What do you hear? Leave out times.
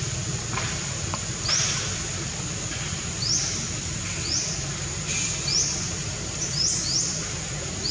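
Outdoor ambience.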